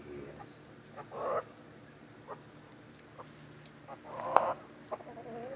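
Chickens clucking in short bursts, about a second in and again near the end, ending with a wavering call. A sharp click cuts through the second burst.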